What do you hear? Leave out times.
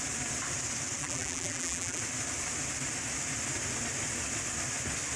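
Sausage-stuffed squid deep-frying in hot oil in a fryer basket.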